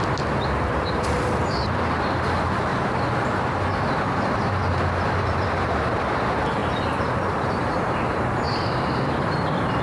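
Steady outdoor background noise, a low rumble under an even hiss, with a few faint high bird chirps.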